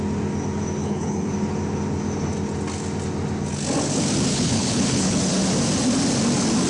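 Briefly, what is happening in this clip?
Large pulp-mill log chipper and its log infeed conveyor: a steady machinery hum with a faint high whine.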